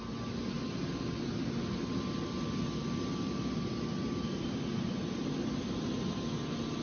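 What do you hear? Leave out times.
Hydraulic metal baler running: a steady hum and hiss from its hydraulic power unit.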